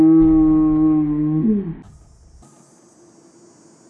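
A woman's long scream at a steady pitch for nearly two seconds, dropping in pitch as it ends: her shriek as ice-cold water drenches her. It is followed by quieter background.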